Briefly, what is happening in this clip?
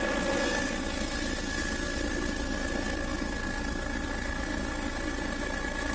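An aircraft's engine and propeller drone steadily, heard from on board during low, slow flight, with a thin constant whine above the rumble.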